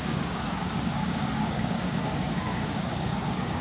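Steady low rumble of road traffic running without a break.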